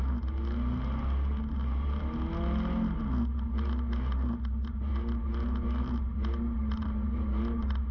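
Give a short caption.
Banger racing car's engine revving hard and easing off, heard from inside the stripped-out shell over a heavy low rumble.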